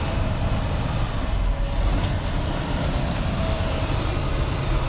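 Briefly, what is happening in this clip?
Freightliner semi tractor's diesel engine running, heard from inside the cab as a steady low drone.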